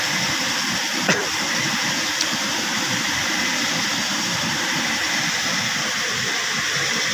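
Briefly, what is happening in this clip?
Fast-flowing river rushing steadily, a constant hiss of water.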